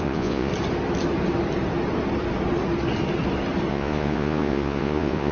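Steady low room hum, with faint scattered crinkles of a wrapper being peeled off a chocolate-covered wafer bar.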